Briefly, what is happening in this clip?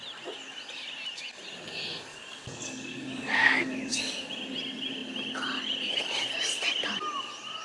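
Forest birds chirping and calling.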